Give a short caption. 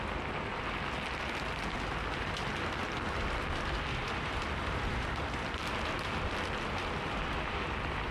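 Steady rain falling, with the ticks of many individual drops heard through the hiss.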